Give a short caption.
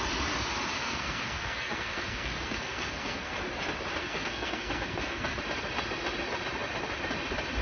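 Freight cars of a long train rolling past close by: a steady rumble of steel wheels on rail.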